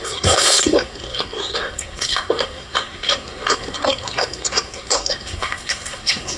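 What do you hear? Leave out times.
A person chewing food close to the microphone.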